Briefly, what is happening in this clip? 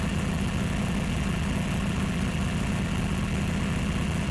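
Twin-turbo pro mod Mustang drag car's engine idling steadily and loudly, heard from inside the cockpit.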